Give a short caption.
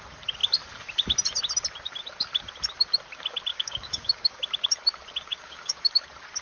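European goldfinch singing: a long run of rapid, high twittering notes that goes on almost without a break.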